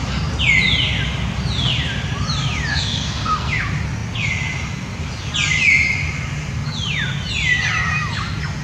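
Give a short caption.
Birds chirping: many short calls, each sliding down in pitch, coming in quick overlapping runs, over a faint low steady background rumble.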